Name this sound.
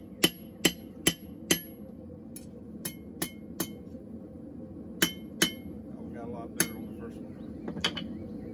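hammer on anvil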